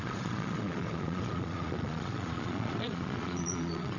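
Motorcycle engine running steadily while being ridden, a continuous low rumble mixed with wind and road noise on the phone's microphone.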